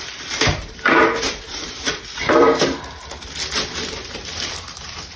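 A plastic-wrapped bathroom scale being handled and lifted out of its packaging, the wrap crinkling faintly, with two short, sharp sounds about a second and two and a half seconds in.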